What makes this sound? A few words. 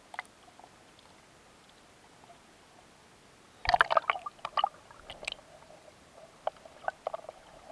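water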